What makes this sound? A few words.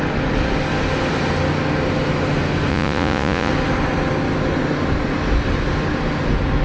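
bulldozer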